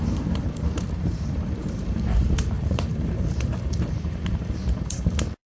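Wood fire with sausages grilling over the embers: faint, sparse crackles and pops over a low rumble, one louder pop near the end, then the sound cuts off.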